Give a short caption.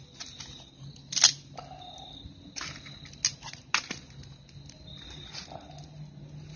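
Dry leaves and twigs crackling and snapping as a small, newly lit fire catches, with rustling as sticks are handled; irregular sharp snaps.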